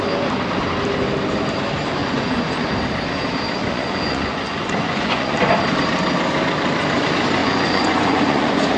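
Steady rumbling outdoor noise with no distinct events or rhythm.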